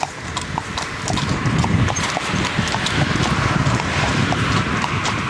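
Horses' hooves going clip-clop in a steady rhythm of about four strikes a second as the horses pull a carriage, over a low rumble.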